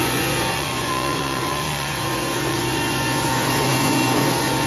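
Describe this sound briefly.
Dyson V15 Detect cordless stick vacuum running at a steady pitch while its motorised brush head is pushed back and forth over a tiled floor.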